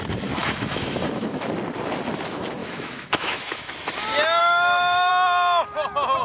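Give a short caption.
Snowboard sliding and scraping over packed snow, with wind on the microphone.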